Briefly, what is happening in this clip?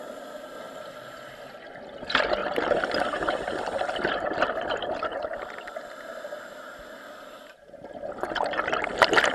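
Scuba diver breathing through a regulator underwater.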